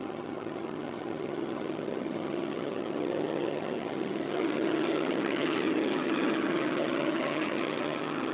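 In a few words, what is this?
vehicle engine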